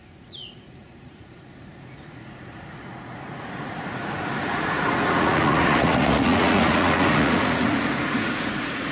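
Sacramento Northern electric interurban train running along the track, its wheel and running noise swelling to a peak about five and a half seconds in, then easing off. A short falling bird chirp comes near the start.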